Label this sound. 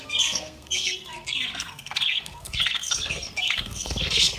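budgerigar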